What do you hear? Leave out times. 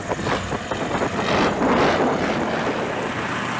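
V8 diesel truck engine, converted to drive a wooden long-tail passenger boat, running hard under way, with the rush and spray of water along the hull.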